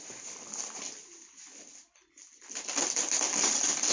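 Woven plastic sacking and packing tape being torn and pulled off a cardboard box, crackling and rustling, with a brief pause about halfway and a dense stretch of tearing near the end.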